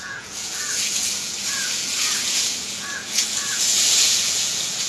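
Green grass rustling as the twisted grass ropes are gathered up: a hiss that swells about a second in and is loudest near the end, with a sharp tick midway. Over it, a bird gives six short chirps in three pairs.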